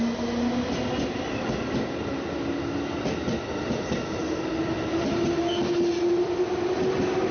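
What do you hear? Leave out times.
JR Central 211 series electric train pulling out of the station. Its motor whine rises steadily in pitch as it accelerates, and its wheels click over the rail joints.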